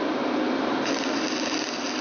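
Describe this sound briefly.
Stick-welding arc of a 3 mm rutile electrode at 90 amps crackling steadily as it lays a weld on a steel pipe joint.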